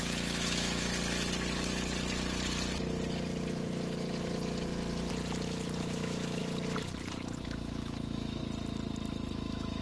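Water running from a hose into a plastic bucket, filling it, over a steady low motor hum.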